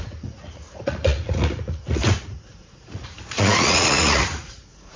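Electric hand blender with a chopper bowl, pulsed on and off to chop frozen banana pieces with coconut milk into ice cream. There are a few short bursts, then a steadier run of about a second in the second half.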